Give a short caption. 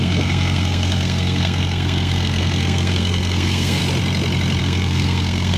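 Fishing boat's engine running steadily, a constant low hum that does not change in pitch or level.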